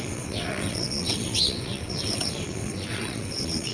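Birds calling in the background: a run of three short high pips repeating about every second and a quarter, with one louder sweeping chirp about one and a half seconds in.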